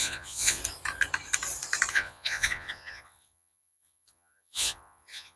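Aerosol spray-paint can hissing in short, uneven spurts for about three seconds, then stopping; another brief spurt near the end.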